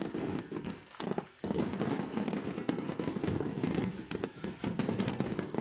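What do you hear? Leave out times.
Fireworks barrage: a dense, nearly continuous run of overlapping bangs and crackling, broken by a few brief lulls.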